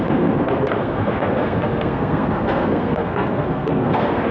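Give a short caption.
Many fireworks and firecrackers going off at once.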